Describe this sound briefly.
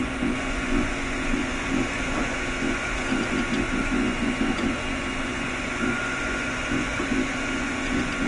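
Anet A8 3D printer printing: its stepper motors run in short, rapidly changing moves as the hotend traces the outline, with a high tone that comes and goes, over the steady hum of its fans.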